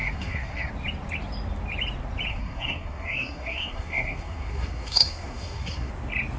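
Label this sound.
bird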